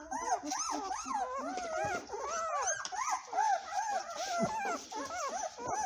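Newborn German shorthaired pointer puppy squealing and whimpering: a quick string of short, high-pitched cries, about three or four a second, each rising and falling in pitch.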